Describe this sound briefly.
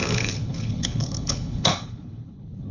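Hands working on a 3D printer's frame.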